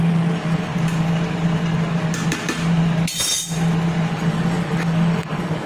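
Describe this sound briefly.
A metal spoon stirring curry in a cooking pan, clinking and scraping against its sides in a few light knocks.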